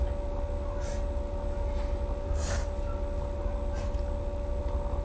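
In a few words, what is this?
mains hum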